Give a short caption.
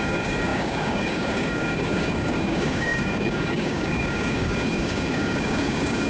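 Empty coal train hopper cars rolling past on the rails: a steady noise of wheels on track, mostly low in pitch, with a few steady high-pitched ringing tones running over it.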